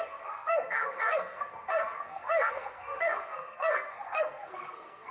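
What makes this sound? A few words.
dog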